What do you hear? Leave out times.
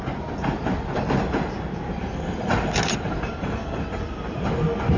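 R160 Siemens subway train approaching.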